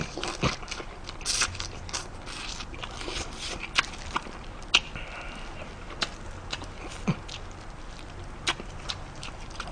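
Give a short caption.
Close-miked eating of spicy braised swimming crab.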